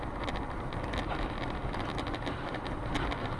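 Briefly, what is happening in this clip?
Road and engine noise inside a moving car, picked up by its dashcam on a wet highway.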